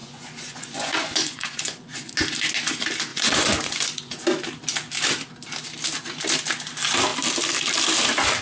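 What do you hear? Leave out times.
Metal collector tins being handled and set down on a wooden desk, with plastic shrink wrap crinkling. The sound is a run of irregular clinks, knocks and rustles.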